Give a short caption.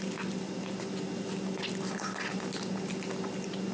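A long-haired cat eating cat food fast from a plate: quick, frequent smacking and chewing clicks over a steady low hum.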